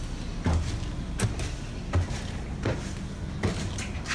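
Footsteps: a steady series of about six dull thumps, each under a second apart, as a person walks, plausibly up stairs.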